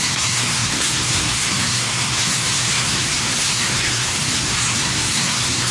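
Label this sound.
rain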